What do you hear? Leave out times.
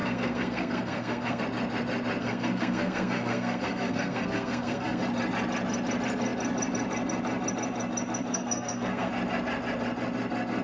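Bench-top mill drill taking a cut into a CAT 3406 truck flywheel with a square-ended end mill.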